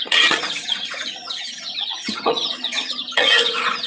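Domestic chickens clucking and peeping, with short, high, falling calls repeating throughout and two louder calls, one near the start and one near the end.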